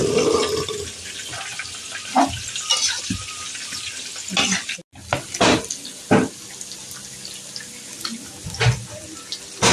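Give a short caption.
Kitchen clatter: scattered sharp knocks and clinks over running or splashing water.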